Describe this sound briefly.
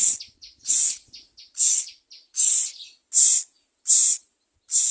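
Nestling birds begging in the nest.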